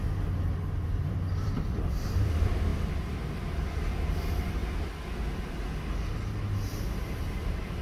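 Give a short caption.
Pickup truck driving at low speed, heard from inside the cab: a steady low engine drone over road noise, swelling a few times as the throttle changes.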